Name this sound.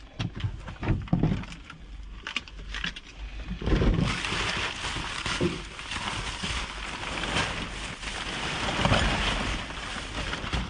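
plastic bags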